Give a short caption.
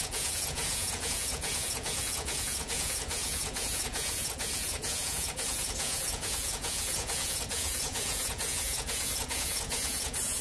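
Eyelet pin auto-insertion machine for circuit boards running.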